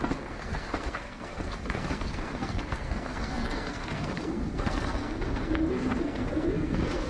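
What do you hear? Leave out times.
Mountain bike riding fast down a rough trail: a steady rush of wind on the camera's microphone and tyres over dirt and rock, with constant rattles and knocks from the bike over the bumps.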